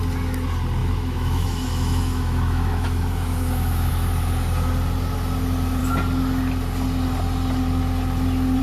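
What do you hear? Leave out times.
JCB 3DX backhoe loader's diesel engine running steadily under hydraulic load as the backhoe digs and dumps earth.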